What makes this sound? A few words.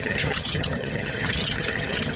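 electric scooter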